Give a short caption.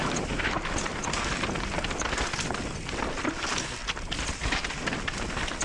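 Mountain bike rolling fast down a loose, rocky trail: tyres crunching over gravel and stones, with frequent sharp knocks and clicks from the bike, under heavy wind buffeting on the microphone.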